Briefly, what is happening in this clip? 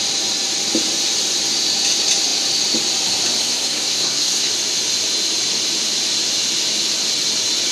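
Steady factory machinery noise: a continuous hiss with a high-pitched whine.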